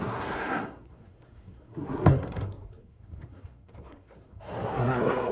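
Makita table saw being turned over onto its top on a wooden workbench: a scraping slide of its body on the bench, a sharp knock about one and a half seconds in, then a second, longer scrape near the end.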